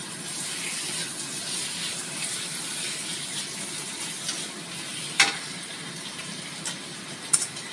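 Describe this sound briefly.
Long beans stir-frying in a stainless steel wok: steady sizzling, with a spatula knocking and scraping against the pan now and then.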